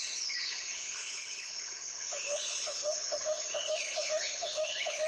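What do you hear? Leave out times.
Birds singing in a garden.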